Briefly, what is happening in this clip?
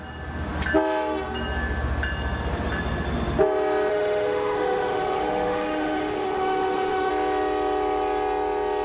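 A CSX freight locomotive's multi-chime air horn sounds a long, loud chord for a grade crossing as the engine passes.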